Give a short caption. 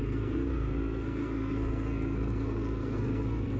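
Suzuki DR-Z400SM's single-cylinder four-stroke engine running as the bike is ridden.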